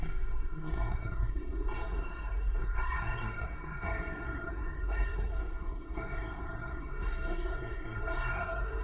Savinjsko nabrežje, Celje, Slovenia - flood barrier resonance
from within flood barrier fragment at the river bank, church bells
2 November 2013, 17:14